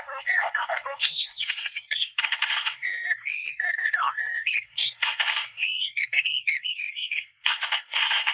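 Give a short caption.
White-rumped shama singing without a break: a long, varied string of rich whistles, fast trills and rising and falling phrases, interrupted now and then by short harsh bursts.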